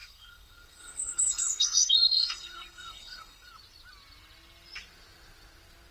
spring birds, Barr Lane, Chickerell 1